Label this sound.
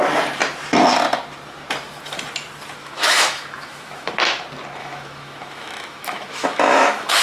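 power drill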